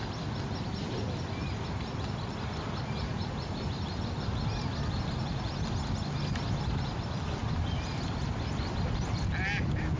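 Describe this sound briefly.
Coot chicks peeping: a thin, rapid run of high calls.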